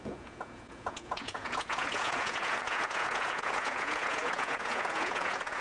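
Large crowd applauding: a few scattered claps at first, swelling into full, sustained applause about one and a half seconds in.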